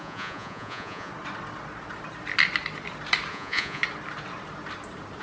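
Hard plastic toy robot and controller being handled in the hands, with a quick run of light plastic clicks and taps about halfway through.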